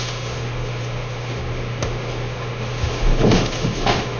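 Glossy trading cards being slid and flipped through by hand, with soft card-on-card sounds and two short knocks about three and a half and four seconds in. A steady low hum runs underneath.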